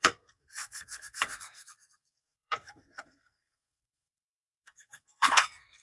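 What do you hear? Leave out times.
A hand tool scrubbing and rasping grime off a sheet-metal heat shield, in irregular bursts of quick back-and-forth strokes with short pauses between them.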